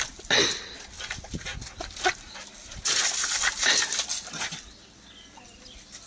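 A dog snapping and biting at the water jet from a garden hose nozzle, with short snaps and the spray hissing loudest in a stretch about three seconds in; quieter near the end as the spraying stops.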